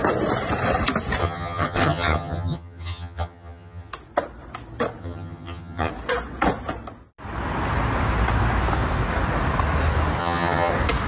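Skateboard on concrete: a run of sharp clacks and knocks as the board pops and lands and strikes ledges over the first seven seconds, then the steady rolling noise of skateboard wheels on concrete.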